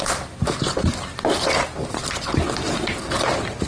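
Wooden spoon stirring a dry flour mixture with toasted pumpkin seeds in a mixing bowl: faint, irregular scrapes and taps of the spoon against the bowl and through the flour.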